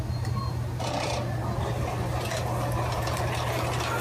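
USA Trains Hudson large-scale model steam locomotive running along the track, freshly lubricated: a steady low hum from its electric drive motor and gearing with the faint noise of its running gear, and a short hiss about a second in.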